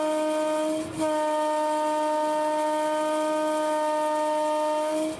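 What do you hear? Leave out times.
Electric locomotive horn heard from the cab, blown in long steady single-pitched blasts.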